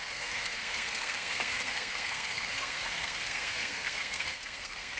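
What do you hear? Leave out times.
A dense swarm of hybrid magur catfish thrashing and splashing in shallow water as they feed on a heap of pellet feed, a steady churning splash like heavy rain.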